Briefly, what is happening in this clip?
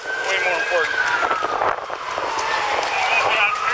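An emergency vehicle siren wailing.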